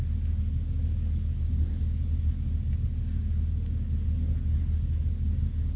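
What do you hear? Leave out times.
Steady low background hum, an even rumble with nothing else standing out.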